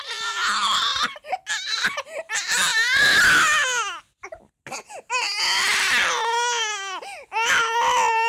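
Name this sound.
baby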